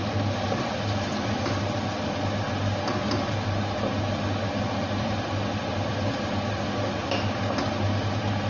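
Pan of sardines in tomato sauce with zucchini cooking on the stove: a steady hiss under a constant low hum, with a few light clicks of utensils against the can and pan.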